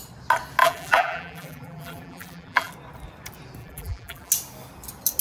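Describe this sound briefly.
Metal fork and spoon clicking and scraping against a wooden board as they lift cooked fish flesh off the bones. The taps come singly and scattered.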